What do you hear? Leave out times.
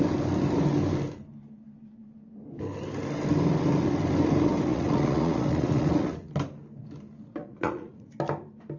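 Sewing machine stitching in three runs with short pauses between.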